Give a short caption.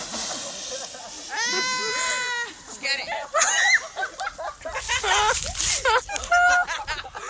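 Children shrieking and squealing in high-pitched voices without words.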